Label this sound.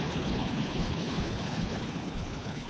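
surf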